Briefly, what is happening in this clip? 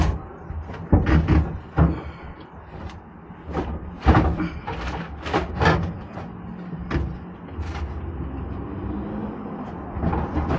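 Irregular knocks, clicks and rattles of hand work on a pickup's truck cap and bed, some in quick runs, over a steady low hum.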